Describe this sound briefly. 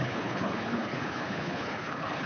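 Steady street ambience: traffic noise with faint background voices.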